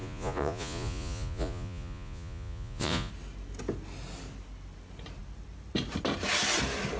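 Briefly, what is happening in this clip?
Hands handling a beechwood table easel box with a thin aluminium-lined drawer: scattered clicks, taps and light metallic rattles, some in quick clusters.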